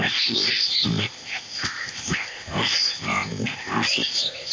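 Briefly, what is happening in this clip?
Two Indian Spitz dogs play-fighting, growling and snarling at each other with the odd bark, in short irregular bursts all through.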